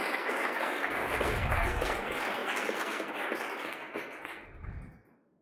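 Audience applauding, a dense clatter of many hands clapping that cuts off about five seconds in. Two low thumps sound under it.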